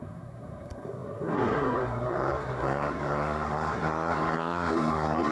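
Dirt bike engine accelerating. It comes in suddenly about one and a half seconds in, then climbs in pitch and drops back several times as it shifts up through the gears, growing louder.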